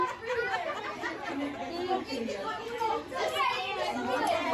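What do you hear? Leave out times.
Several adults and children talking and calling out over one another in continuous overlapping chatter.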